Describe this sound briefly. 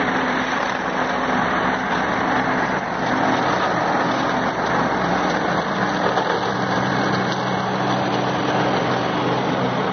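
New Holland 7630 tractor's diesel engine running steadily under load while its articulated-arm mower cuts grass and brush on a roadside bank, a dense mowing noise over the engine hum.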